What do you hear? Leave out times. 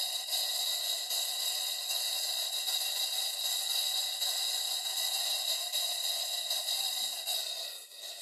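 Exhaust of two model steam engines, run on compressed air, blowing through a brass chuff pot with its chuffing assembly fitted.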